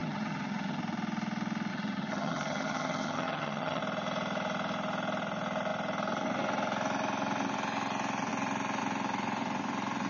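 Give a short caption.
Kirloskar 8 hp diesel power weeder running steadily under load, its rotary tines tilling the soil. The tone shifts a few times.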